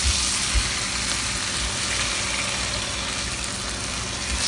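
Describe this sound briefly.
Masala of onion, tomato and chili powder sizzling in oil in a pan, fried to the stage where the oil separates.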